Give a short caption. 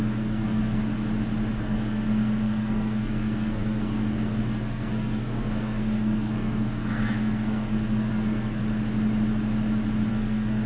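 Steady low machine hum, unchanging throughout, with a few faint light ticks now and then.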